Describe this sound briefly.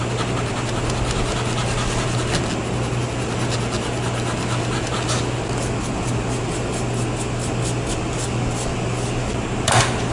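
Rubber eraser scrubbed back and forth over the gold contacts of a RAM stick to clean off grime, a steady scratchy rubbing made of many quick strokes.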